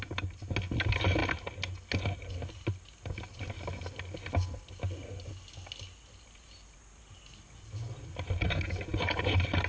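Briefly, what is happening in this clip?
Handling noise from a camera mounted on an airsoft rifle: irregular knocks, scrapes and rattles with dull thumps, mixed with rustling steps in dry leaves and grass. It comes in several busy bursts with quieter gaps between.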